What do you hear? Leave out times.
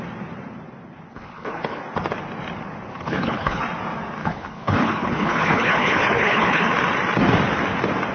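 Fireworks going off: scattered pops and crackles.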